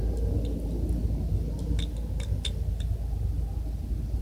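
Steady low rumble with a few faint light clicks, clustered about two to three seconds in and once more near the end.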